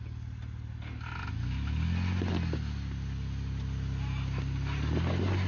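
Off-road Jeep engine idling, then revved up twice in surges of a second or two as it crawls an obstacle, with knocks and scrapes of rock under the vehicle during the revs.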